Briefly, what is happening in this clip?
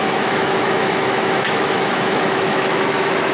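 Steady mechanical hum with one constant held tone from running equipment in a cinema projection room. A few light clicks come from hands working the film path of a 35mm projector during lacing.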